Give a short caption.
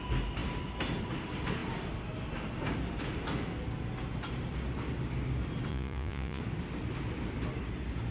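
An R142A subway train pulls out of an elevated station.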